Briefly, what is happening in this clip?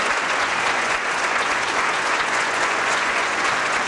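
A large theatre audience applauding steadily and continuously.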